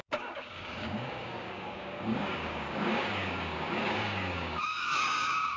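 A motor vehicle engine accelerating, its pitch rising again and again as it pulls away. Near the end it gives way to a bright, held, horn-like tone.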